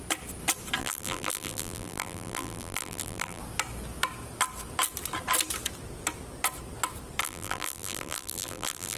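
Hand-forged chopper knife chopping into a wooden bow stave, a quick irregular series of sharp knocks, about three a second, as the blade bites and splits chips off along the grain to rough out the stave.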